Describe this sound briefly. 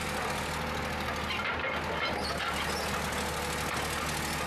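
Diesel engine of a 1997 John Deere 892E LC hydraulic crawler excavator running steadily as the machine works, its note shifting a couple of times as the hydraulics take load.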